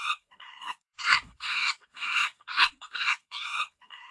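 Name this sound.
animal calls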